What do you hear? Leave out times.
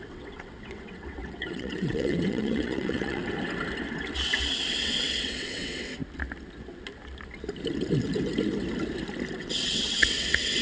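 Scuba diver breathing through a regulator underwater.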